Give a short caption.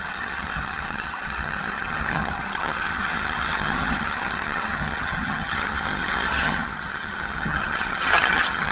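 Choppy seawater sloshing and splashing around a wading angler, with irregular low thumps of water buffeting the body-mounted camera.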